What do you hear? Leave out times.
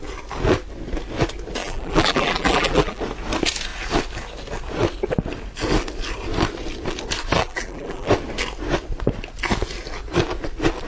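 Biting and chewing mouthfuls of shaved ice coated in matcha and milk powder: dense, irregular crunching that goes on without pause.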